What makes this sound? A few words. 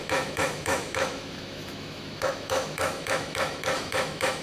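hammer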